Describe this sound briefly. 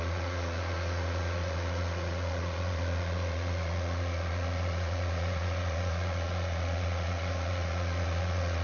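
Blaw-Knox PF400-A asphalt paver's John Deere four-cylinder turbo diesel running steadily, a constant deep drone.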